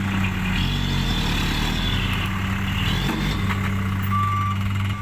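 Engine of a light dump truck running steadily, with its tipper bed raised.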